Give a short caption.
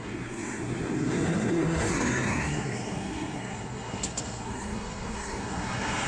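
Road traffic.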